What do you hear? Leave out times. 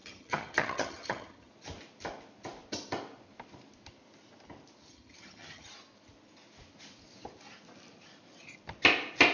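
Knife chopping raw beef, and onion, on a wooden cutting board.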